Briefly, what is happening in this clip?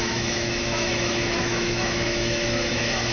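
Steady mechanical hum of subway station machinery.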